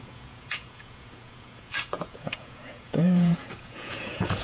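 Light sharp clicks and taps of a small metal enamel pin and plastic blister packaging being handled and set down on a glass shelf, with a soft plastic rustle near the end.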